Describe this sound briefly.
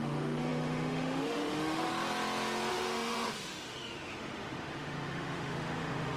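Turbocharged 5.3 LS V8 of a methanol-fuelled Fox-body Mustang accelerating, heard from inside the car. The engine note climbs with two brief dips.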